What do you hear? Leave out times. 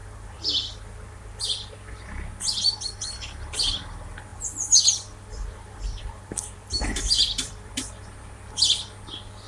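Small birds chirping: short, high calls repeated irregularly and faintly.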